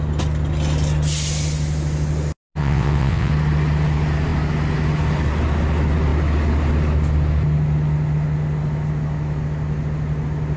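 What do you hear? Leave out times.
A train's diesel engine idling with a steady, deep drone.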